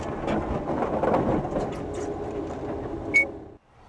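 A car grinding against the side of a truck trailer just after a collision: a rough rumble with scattered knocks and rattles that slowly dies down. There is a sharp click about three seconds in, then a sudden drop to a faint steady engine hum near the end.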